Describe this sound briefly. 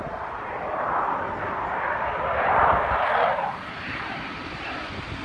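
Jet noise from a Eurofighter Typhoon's twin turbofans as the fighter flies low overhead.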